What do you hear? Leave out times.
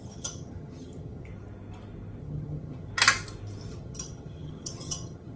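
Metal utensil scraping and clinking against a stainless steel saucepan and plates as curry sauce is scooped out, in scattered short scrapes and taps.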